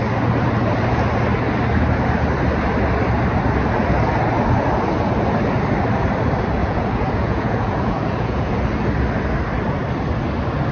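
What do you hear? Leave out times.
City street traffic noise.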